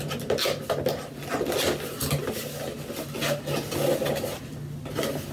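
A parcel being opened by hand: irregular light scrapes, rustles and knocks of the packaging, the loudest about two seconds in.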